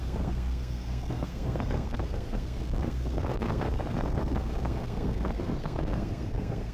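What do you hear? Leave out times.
Sightseeing boat's engine running steadily under way, a low drone.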